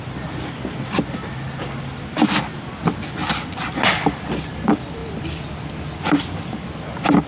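Cleaver chopping through an eggplant onto a plastic cutting board: about eight sharp chops, unevenly spaced about a second apart.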